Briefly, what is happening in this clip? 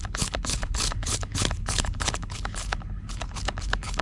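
A knife scraping the scales off a whole barramundi on a plastic cutting board.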